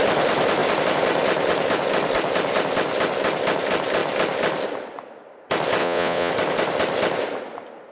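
AR-15 rifle fired rapidly, about four shots a second: a string of around twenty shots, a pause of about a second, then a shorter string of about seven. Each string trails off in a long echo.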